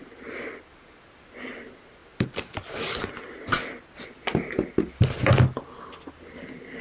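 Handling noise of a book being opened and held close, with hands brushing and tapping: a cluster of soft clicks and knocks, loudest about four and a half to five and a half seconds in, after a few quiet breath-like sounds.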